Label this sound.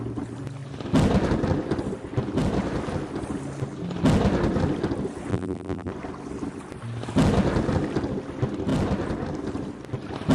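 thunderstorm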